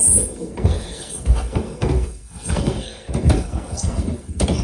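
Footsteps going down carpeted stairs: a run of dull thumps, roughly one every half second.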